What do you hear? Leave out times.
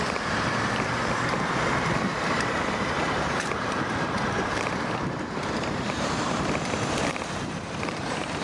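Wind rushing over a bicycle-mounted camera's microphone, mixed with street traffic, with a few scattered knocks.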